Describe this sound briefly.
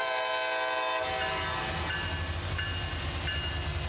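CSX diesel locomotive air horn blowing the grade-crossing signal: two long blasts, one short one.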